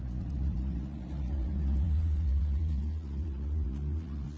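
A motor vehicle's engine running nearby: a steady low hum that gets louder about two seconds in, then eases off.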